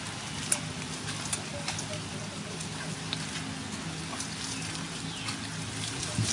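Water poured from a steel bowl over a banana stalk, splashing and trickling with scattered drips.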